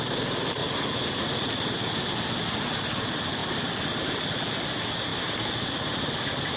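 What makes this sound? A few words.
ambient noise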